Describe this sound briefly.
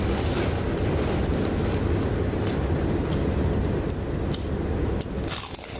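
Close-miked eating sounds.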